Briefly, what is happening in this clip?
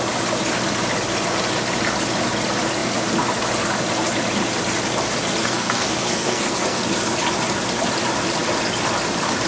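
Water circulating in a saltwater reef aquarium: steady trickling and splashing with a faint steady hum underneath and a few small scattered ticks.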